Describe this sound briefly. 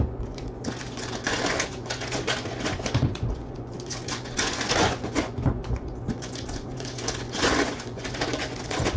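Foil trading-card pack wrappers crinkling and being torn open by hand.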